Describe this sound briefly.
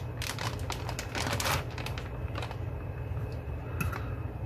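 Plastic fork clicking and scraping against a dish as perch fillets are turned in beaten egg: scattered light clicks.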